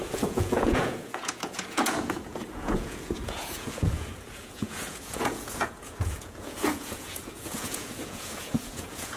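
Irregular taps, knocks and rustles of a handheld camera being handled while moving, with a few low thumps like footsteps.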